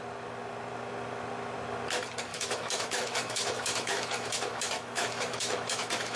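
Kodak Carousel slide projector with a stack loader fitted, running with a steady fan hum; from about two seconds in, a fast, irregular run of mechanical clicks starts and keeps going.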